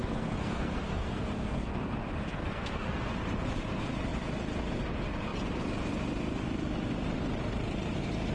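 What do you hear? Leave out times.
Racing go-kart engine running hard at speed, its pitch drifting up and down with the throttle, under a steady rush of noise.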